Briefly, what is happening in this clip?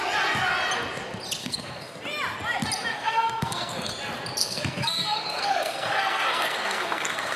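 Basketball bouncing on a hardwood gym floor during play, with voices of players and spectators calling out, echoing in a large hall.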